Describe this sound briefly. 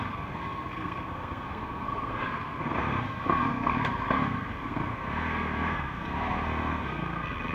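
Motocross bike engine running at low revs under the rider, with other dirt bikes running and revving nearby.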